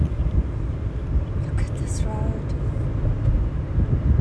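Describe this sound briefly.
A car driving along a road, heard from inside the cabin: a steady low rumble of tyres and engine.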